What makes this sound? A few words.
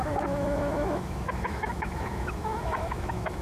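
chicken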